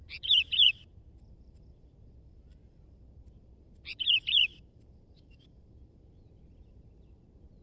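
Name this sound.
bulbul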